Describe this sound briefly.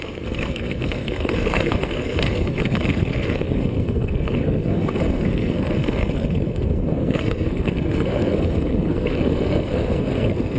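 Wind rumble on the rider-mounted microphone together with the rattle of a hardtail mountain bike riding fast down a rough dirt downhill track.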